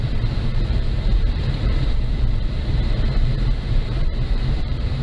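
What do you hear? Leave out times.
Steady road and engine noise inside a moving car's cabin: a low rumble with a faint, steady high whine.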